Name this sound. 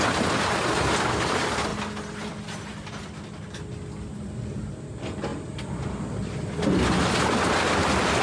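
metal shredder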